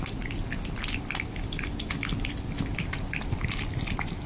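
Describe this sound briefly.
Two cats licking a churu paste treat from a handheld feeder: faint, rapid, irregular wet licking and smacking clicks.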